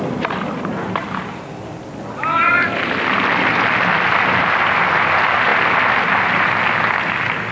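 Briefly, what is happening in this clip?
Tennis racket strikes on the ball during a rally.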